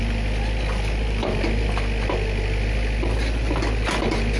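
Komatsu PC45 mini excavator's diesel engine running steadily under the hydraulics as the bucket digs wet soil, with a few short knocks and scrapes from the bucket, the loudest cluster near the end.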